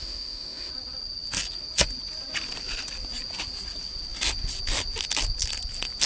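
An insect's steady, high-pitched drone runs throughout. Over it come several sharp clicks and snaps, a couple early on and a quicker cluster in the second half.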